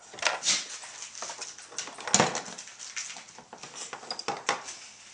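Rustling, with irregular light clicks and knocks, from plastic toys and a cardboard game box being handled.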